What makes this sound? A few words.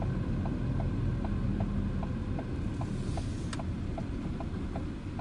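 turn signal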